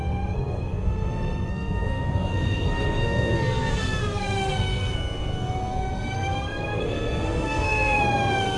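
Electric RC plane's motor and propeller whining as it flies overhead, the pitch rising and falling twice as it swings past and loudest near the end.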